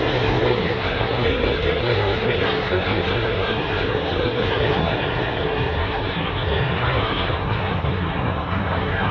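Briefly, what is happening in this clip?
Boeing 777-300ER on final approach, its two GE90-115B turbofan engines running steadily at approach power. A whine in the engine noise slowly falls in pitch as the airliner passes and moves away.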